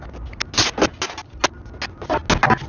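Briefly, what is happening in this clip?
Irregular sharp clicks and knocks of metal tools and transmission parts being handled, about ten in quick succession.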